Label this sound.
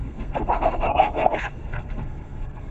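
knife cutting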